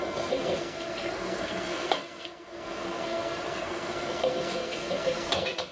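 Stir-frying in a wok over a high gas flame: food sizzling under a steady rushing of the burner, with a metal ladle scraping and knocking against the wok, sharp clinks about one and a half seconds in and again near the end.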